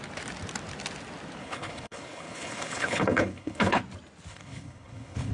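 A few faint clicks of a knife cutting okra in the hand, then two loud crackling rustles about two and a half and three and a half seconds in.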